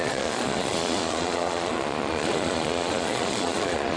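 Keihan electric train moving through an underground station: a steady, loud rumble of wheels and running gear, with a brief high-pitched wheel squeal about a second in.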